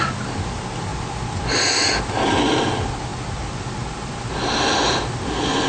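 A person breathing through the nose close to the microphone, two slow in-and-out breaths, the first the loudest.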